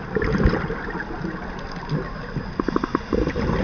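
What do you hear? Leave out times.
Scuba regulator breathing underwater, heard through a GoPro's waterproof housing: bubbling and gurgling throughout.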